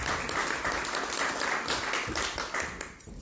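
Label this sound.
audience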